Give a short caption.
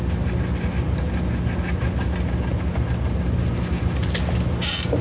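Steady low hum.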